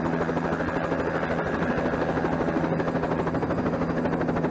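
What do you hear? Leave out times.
Single-engine turbine helicopter idling on the pad with its rotor turning, heard at close range.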